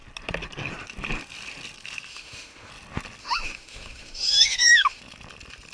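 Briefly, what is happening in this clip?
Splash-park water jets spraying and splattering, a steady hiss with scattered drips and splats.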